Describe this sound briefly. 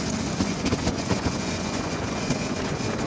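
Harley-Davidson V-twin motorcycle engines running at highway cruising speed, heard from on board one of the bikes, with wind buffeting the microphone.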